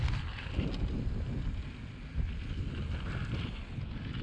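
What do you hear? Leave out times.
Wind buffeting the microphone of a camera on a mountain bike riding a gravel singletrack, mixed with the crunch of the tyres and rattling of the bike.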